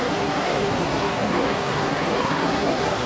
玉門關, 種瓜坑, Puli Township - Stream sound
Stream sound
Zoom H2n MS+XY
Nantou County, Taiwan, 26 March 2016